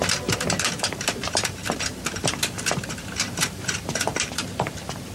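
Quick, irregular clicking and clacking of small hard objects, several knocks a second.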